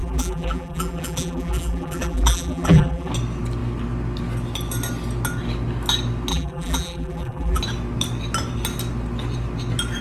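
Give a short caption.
Spoons and chopsticks clinking and scraping against ceramic bowls while noodles are eaten, as many small scattered clicks.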